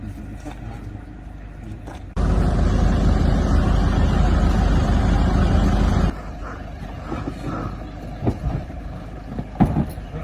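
Roadside ambience. A couple of seconds in, a loud steady rumbling rush starts abruptly and cuts off just as suddenly about four seconds later. After it come scattered knocks and a sharp thud near the end as hard-shell cases are handled at the open side door of a van.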